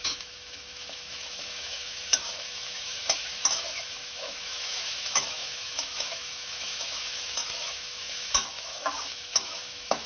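Chopped onions, garlic and green chillies sizzling in hot oil in a metal kadai, while a metal spatula stirs them, scraping the pan and clicking against it about ten times, loudest about half a second in.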